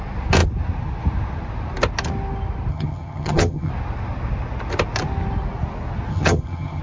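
2020 Mercedes-AMG G63's door being opened and shut, its old-style mechanical latch giving a sharp, solid click about every second and a half. This is the latch sound kept from the original military G-Wagon, called very satisfying.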